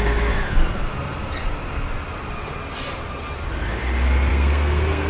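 Garbage truck working a dumpster: a loud metal clunk about half a second in, followed by smaller knocks. There is a short hiss of air a little past the middle, then the truck's engine hum comes back up steady.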